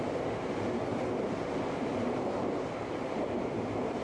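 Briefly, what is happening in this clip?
Tokyu Toyoko Line train running past the station platform.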